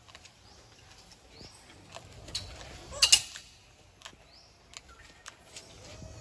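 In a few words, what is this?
monkey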